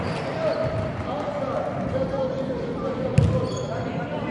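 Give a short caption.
Basketball bouncing on a hardwood court in a large, echoing sports hall, mixed with players and coaches calling out.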